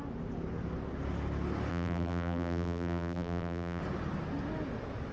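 A motor vehicle's engine passing by, its drone swelling about one and a half seconds in and then easing off, with a few faint voices.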